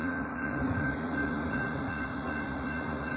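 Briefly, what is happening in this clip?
Amtrak passenger train cars rolling past along the track.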